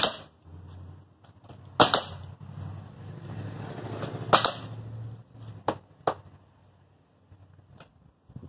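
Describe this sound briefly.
Pneumatic nail gun firing nails through Hardie fiber-cement siding planks into the wall.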